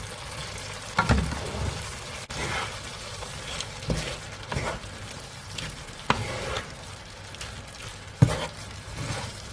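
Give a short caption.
Minced beef and sour cream sauce sizzling steadily in a frying pan, with a wooden spatula knocking and scraping against the pan at irregular moments as spinach farfalle is stirred through.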